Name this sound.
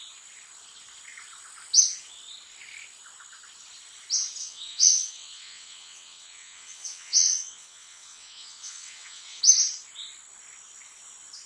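bird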